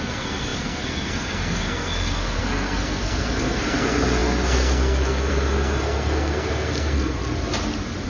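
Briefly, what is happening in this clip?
Road traffic passing close by.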